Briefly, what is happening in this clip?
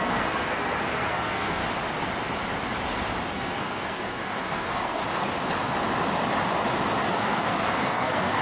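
Ocean surf washing onto a sandy beach.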